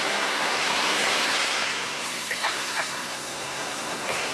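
Ocean surf washing up the beach, a steady hiss of breaking waves that swells over the first two seconds and then eases a little.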